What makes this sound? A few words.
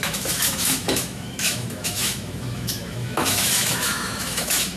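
spoon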